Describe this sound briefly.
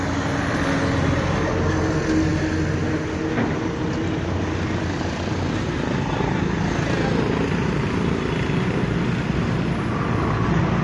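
Steady highway traffic passing close by: a rush of tyres and engines from cars and heavy vehicles.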